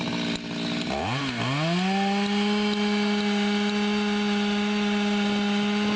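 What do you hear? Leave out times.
Chainsaw cutting off the tops of wooden piles.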